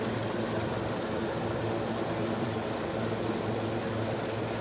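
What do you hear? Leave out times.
Rescue helicopter hovering close overhead.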